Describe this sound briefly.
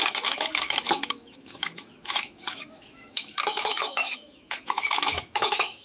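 Stainless steel jar and spoon clattering against a steel bowl while ground biscuit powder is emptied out.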